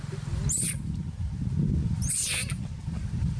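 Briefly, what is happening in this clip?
Macaques squealing.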